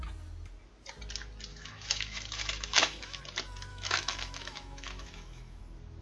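Baseball trading cards being handled and dealt onto piles by hand: a quick run of papery clicks and rustles that starts about a second in and lasts about four seconds.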